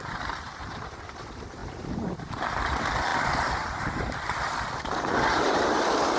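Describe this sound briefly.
Wind buffeting the microphone while skiing downhill.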